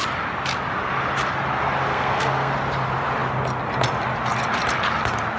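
Strikes on a freestanding punching bag: a few short, sharp thumps, the clearest about four seconds in and again a little after five seconds, over a steady low hum and rushing background noise.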